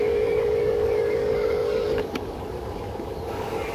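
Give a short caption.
RC dump truck's motor and gearbox whining steadily as it drives. The whine comes in two stretches.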